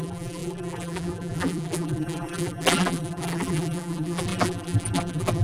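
Rowboat oar working in its metal oarlock, with irregular knocks and clicks, the loudest about two and a half seconds in, over a steady low drone.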